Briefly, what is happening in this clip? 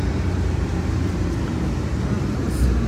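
Steady road and engine noise heard inside a moving car.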